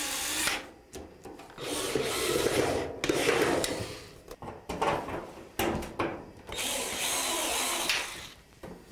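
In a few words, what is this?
screwdriver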